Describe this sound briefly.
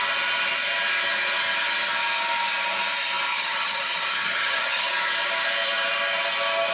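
Handheld angle grinder running at full speed.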